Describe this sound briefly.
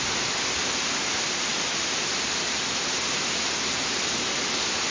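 Heavy rain pouring steadily, a dense hiss of drops on roofs, street and trees.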